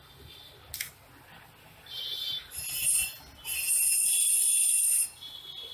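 A sketch pen being fitted and clamped into a drawing compass. There is a sharp click about a second in, then scraping and rasping of plastic against metal, loudest for about a second and a half near the end.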